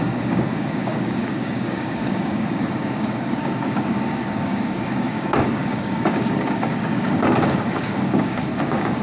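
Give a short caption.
A plastic recycling cart being rolled onto and lifted by a garbage truck's hydraulic cart tipper, with the truck running: a string of clunks and knocks from the cart and metal tipper.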